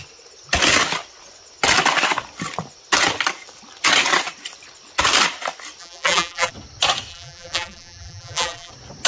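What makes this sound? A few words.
hoe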